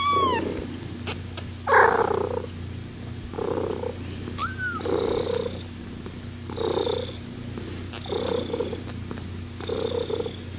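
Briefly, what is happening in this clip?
One-week-old kittens mewing.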